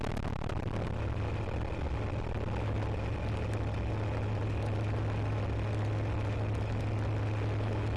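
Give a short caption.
Aeroprakt A22LS Foxbat's Rotax 912 ULS flat-four engine and propeller running at take-off and climb power, heard from inside the cockpit as a loud, steady low drone.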